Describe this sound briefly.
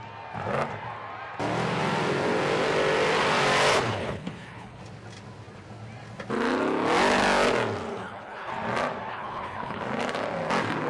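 Big-tyred mud bogger truck's engine running hard, revving up in several loud bursts, with its wheels spinning in mud.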